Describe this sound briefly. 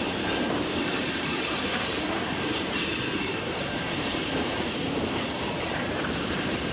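Passenger cars of a CN business train rolling past, steel wheels on the rails making a steady rumble with thin high wheel squeal that comes and goes.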